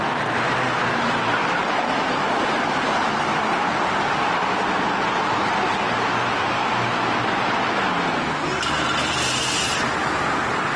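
Road traffic and car engines, a steady noise, with a brief hiss lasting about a second about eight and a half seconds in.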